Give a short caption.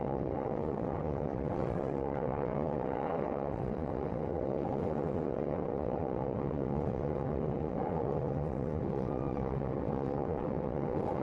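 JR East Takasaki Line electric train running at speed, heard from inside the carriage: wheels on rail with rhythmic clickety-clack and a steady hum.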